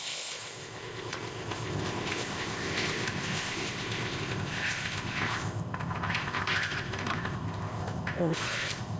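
Dry rice grains pouring from a packet into a rice cooker's inner pot: a rattling hiss of many small grains hitting the pot, starting sharply and swelling and easing as the pour goes on.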